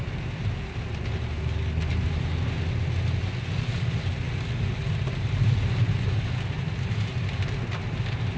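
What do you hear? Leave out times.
Car cabin noise while driving in heavy rain: a steady low rumble of the car running on a wet road, with an even hiss of rain and tyre spray.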